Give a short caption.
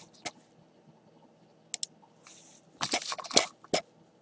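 Computer mouse and keyboard clicks: several quick double clicks spread through.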